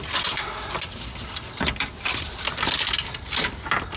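Irregular clicks, taps and clunks of a brake vacuum pump being worked off the engine, its metal body knocking against brackets and wiring as it comes free.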